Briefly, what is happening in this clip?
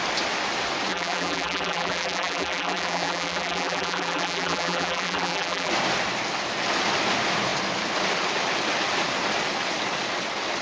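Thunderstorm: rain falling steadily throughout.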